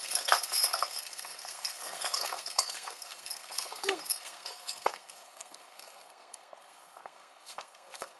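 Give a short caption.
Hoofbeats of a team of Percheron draft horses pulling a horse-drawn sulky plow past close by, with clicks and knocks of the passing team and plow.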